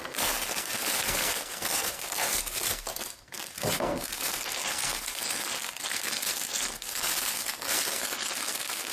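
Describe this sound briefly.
Cardboard snack box torn open and the thin clear plastic wrappers of individually wrapped cinnamon rolls crinkling and tearing as they are handled and unwrapped, in several long stretches with short pauses.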